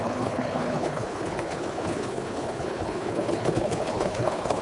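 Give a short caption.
HO-scale model train running along the track: a steady rolling hum of motor and wheels, with frequent light clicks as the wheels pass over rail joints.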